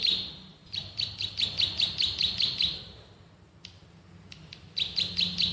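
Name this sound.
plain prinia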